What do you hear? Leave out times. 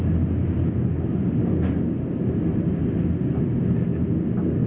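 Running noise heard inside a passenger train pulling out of a station.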